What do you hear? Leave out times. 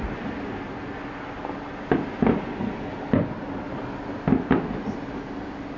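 Aerial fireworks shells bursting at a distance: a string of irregular booms and cracks, some in quick clusters, each trailing off in a short echo. A steady low hum runs underneath.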